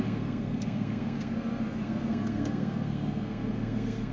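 Audi RS3's 2.5 TFSI five-cylinder engine running at a steady idle, heard from inside the cabin, with a Milltek valve-bypass exhaust. A few faint light ticks can be heard over it.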